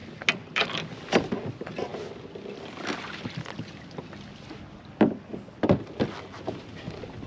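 Irregular sharp knocks and clunks of gear against a plastic fishing kayak as the angler handles a landing net and rod, over a steady background of water and wind noise.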